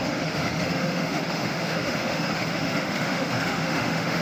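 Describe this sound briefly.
Iseki HC80P rice combine harvester running steadily as it harvests.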